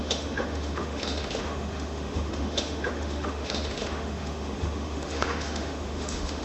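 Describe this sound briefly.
Wooden spoon stirring thick pancake batter in a plastic bowl.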